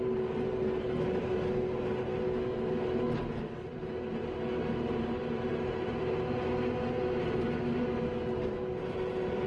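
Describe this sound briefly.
Skid steer's diesel engine running steadily under load, heard from inside the cab, with the hydraulics driving a power rake adding a steady whine over the engine's rumble.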